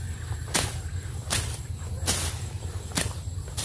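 Long-handled hooked brush knife slashing through weeds and low brush: about six sharp cutting strokes, roughly one every 0.8 seconds, in an even rhythm.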